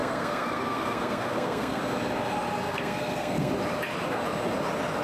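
Steady mechanical whir and hum of an automated toy-assembly line with a robot arm and rotary table running, with a few faint clicks.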